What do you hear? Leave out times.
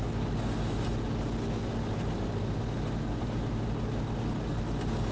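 A single-engine light aircraft's engine and propeller droning steadily in flight, heard from inside the cockpit, with a deep hum and a few steady tones and no change in level.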